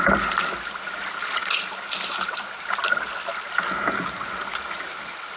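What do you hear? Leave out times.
Kayak paddling: paddle blades dipping and water dripping and splashing off the blade.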